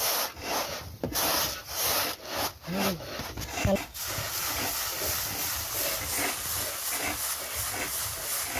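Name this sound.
rice sieve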